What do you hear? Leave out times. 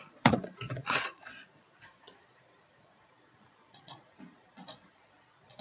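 Typing on a computer keyboard.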